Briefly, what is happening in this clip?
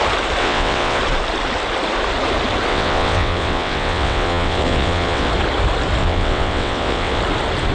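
Mountain stream rushing steadily over rocks, a constant dense rushing noise with a low rumble underneath.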